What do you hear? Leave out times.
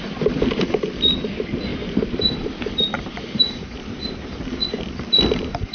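Motorcycle ridden slowly over a broken, potholed road: low engine and road rumble with jolts and a few sharp knocks.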